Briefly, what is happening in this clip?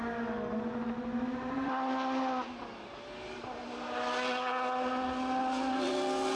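Racing car engines revving hard under acceleration, the pitch climbing and dropping with each gear change, one car after another with abrupt cuts between them.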